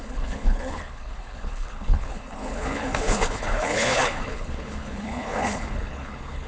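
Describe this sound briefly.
Dirt bike engine revving up and falling back again and again as it is ridden along a rough trail, with a heavy low rumble of wind on the microphone.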